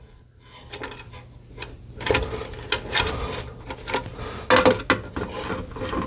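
Small handling noises of wires being fitted and screwed into terminals: scattered light clicks and rubbing, starting about half a second in.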